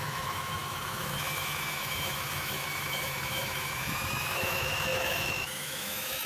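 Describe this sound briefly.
Small power tool spinning a wire brush wheel against a rusty lock's steel plate: a steady motor whir with wire scrubbing on metal.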